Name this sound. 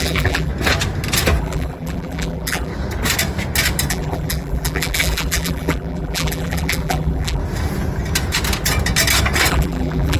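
climbing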